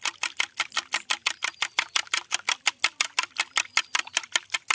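Wire whisk beating eggs and milk in a glass bowl, the wires clicking against the glass in a quick, steady rhythm of about eight or nine strokes a second.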